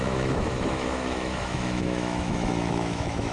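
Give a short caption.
Air Tractor single-engine turboprop aircraft running on the ground.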